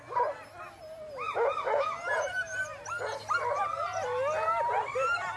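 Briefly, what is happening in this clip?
A team of sled dogs barking, yipping and howling together in harness.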